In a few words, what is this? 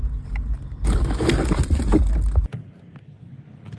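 paper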